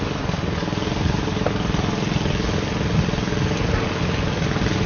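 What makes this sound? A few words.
diesel train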